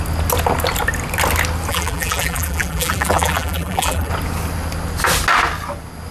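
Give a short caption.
Water splashing and sloshing as hands squeeze and rub raw chicken breasts in a plastic basin of water, washing them.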